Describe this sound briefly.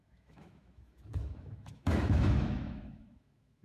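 Bodies slamming onto tatami mats in aikido breakfalls.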